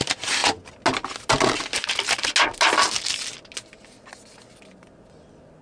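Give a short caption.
Packaging being opened by hand: a folding knife slitting the seal of a small cardboard box.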